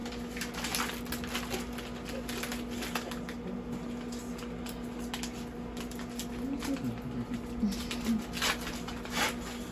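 Steady electrical hum from operating-room equipment, with light rustling and small clicks of surgical drapes and instruments being handled.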